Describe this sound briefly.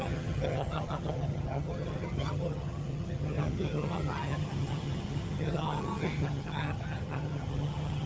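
Deep, steady bass rumble from a large outdoor 'sound horeg' sound system's subwoofers, with voices over it.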